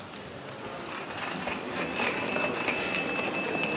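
Luggage trolley rolling along a hard floor: a steady rolling noise that grows louder partway through, with a thin high whine joining about halfway.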